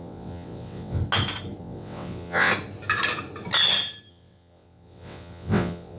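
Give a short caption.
Porcelain coffee cups and a saucer clinking and knocking as they are set down and arranged on a tray.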